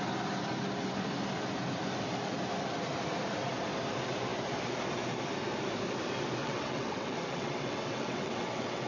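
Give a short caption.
A Cessna 172SP's four-cylinder Lycoming IO-360 engine and propeller running steadily in flight, heard from inside the cabin with airflow noise.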